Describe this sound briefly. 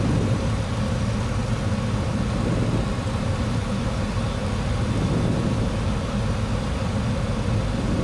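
Steady cockpit noise of a Boeing 737-800 on final approach: airflow and engines.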